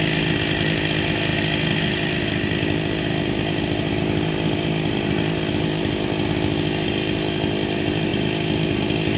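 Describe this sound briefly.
Two-stroke chainsaw running steadily at an even pitch, with no rise or fall in speed.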